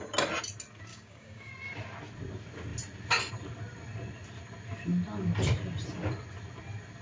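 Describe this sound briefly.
Crockery and containers being handled on a kitchen counter: scattered sharp clinks and knocks of porcelain coffee cups, saucers and plastic tubs as a coffee tray is set out.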